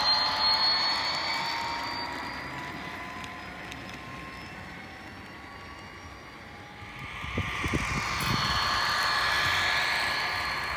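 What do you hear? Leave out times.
H0 scale model trains running on track.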